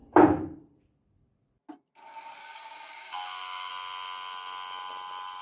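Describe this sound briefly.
Bench milling machine running.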